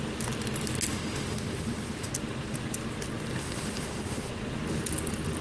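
A few faint, short metallic clicks and ticks from jewelry pliers gripping and closing a jump ring against glass beads, the sharpest about half a second in, over a steady low hum.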